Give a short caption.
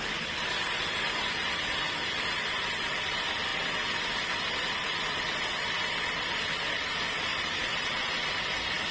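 Band sawmill running steadily as its blade cuts lengthwise through a large teak log, a continuous mechanical noise with a steady high-pitched whine.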